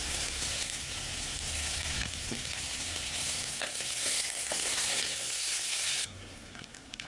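Small onions, green chillies and curry leaves sizzling in hot oil in a metal pot, stirred with a ladle that clicks against the pot now and then. The sizzle cuts off suddenly near the end, leaving a much quieter stretch.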